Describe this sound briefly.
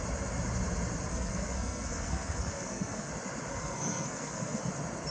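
Distant jet engines of a Boeing 767 freighter on its takeoff roll: a steady rumble and hiss that grows louder.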